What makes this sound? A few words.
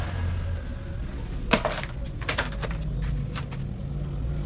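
auto-rickshaw engine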